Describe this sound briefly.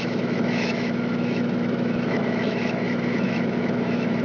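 A steady mechanical hum.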